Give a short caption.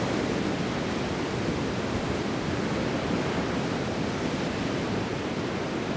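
Ocean surf on a sandy beach: a continuous rush of breaking and washing waves, swelling gently in loudness now and then.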